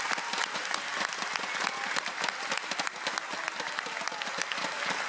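Arena crowd applauding, a dense patter of many hands, with one set of claps standing out in a steady beat of about three a second.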